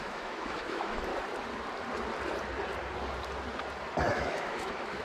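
Steady rush of flowing river water, with one sharp knock about four seconds in.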